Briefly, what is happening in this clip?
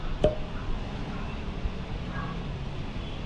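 Steady low rumble of street traffic.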